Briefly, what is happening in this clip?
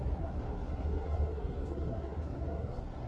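Electric metro train running on the underground track behind platform screen doors.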